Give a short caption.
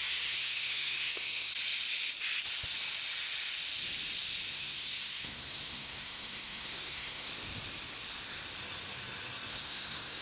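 Compressed air hissing steadily as it is released from the tanks of a Husky twin-tank air compressor through an open valve.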